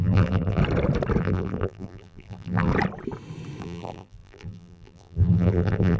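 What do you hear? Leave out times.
Scuba regulator heard underwater.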